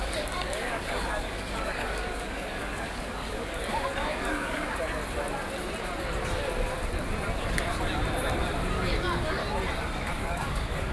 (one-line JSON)
{"title": "Wu Fu Nong, Shanghai - In the alley", "date": "2013-11-25 17:16:00", "description": "Shopping street sounds, The crowd, Mall pedestrian zone, Walking into the alley, Binaural recording, Zoom H6+ Soundman OKM II", "latitude": "31.24", "longitude": "121.48", "altitude": "19", "timezone": "Asia/Shanghai"}